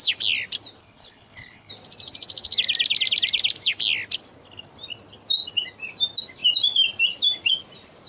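Songbird singing: a fast, high trill about two seconds long that ends in a few sweeping notes, repeated three times, with scattered short high chirps in between.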